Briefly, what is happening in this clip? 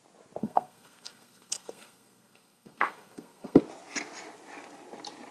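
Cardboard filament boxes being handled and slid out of a 3D printer's frame: scattered light knocks, scrapes and rustles.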